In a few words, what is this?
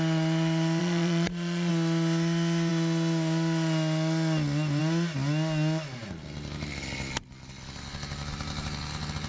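chainsaw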